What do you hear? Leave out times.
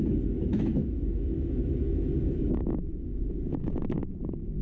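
81-740/741 'Rusich' metro train pulling away from a standstill, heard from the driver's cab. There is a steady low rumble with several clicks and knocks.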